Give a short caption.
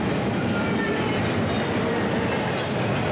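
Double-stack intermodal well cars rolling past on steel wheels.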